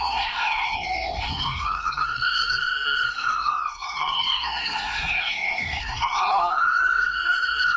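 Police car siren wailing, its pitch climbing over a second or two and then sliding slowly down over about three seconds, twice, with low rumbling handling noise beneath it.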